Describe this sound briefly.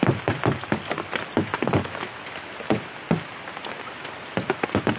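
Scattered sharp taps and drips at irregular intervals, sometimes one alone and sometimes a quick cluster of several, over a faint steady hiss.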